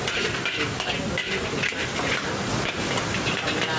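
Metal spatula knocking and scraping against a wok during stir-frying, in irregular clanks about two to three a second over a steady hiss.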